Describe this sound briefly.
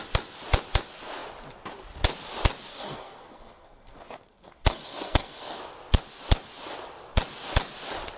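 Semi-automatic pistol fired rapidly from the shooter's position, roughly twenty sharp shots, mostly in quick pairs with short pauses between strings.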